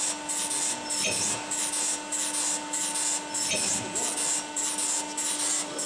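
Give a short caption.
Barwell ECO5HPlus rubber preforming machine running on silicone.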